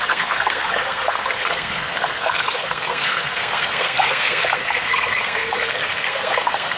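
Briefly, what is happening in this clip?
Steady trickling, bubbling water, an even wash with faint high squeaks through it.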